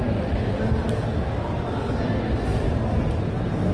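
Indistinct chatter of people over a steady low rumble of room noise.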